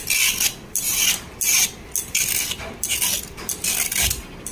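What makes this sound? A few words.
vegetable peeling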